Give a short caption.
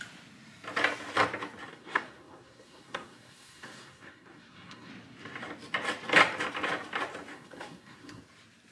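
Plastic fuel jugs being handled: knocks and scrapes as a plastic gas jug is set down in a cardboard box and the caps on a Husqvarna combi gas and oil can are worked loose.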